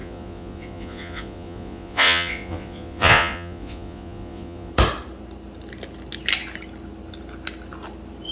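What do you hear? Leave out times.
Eggs being cracked open.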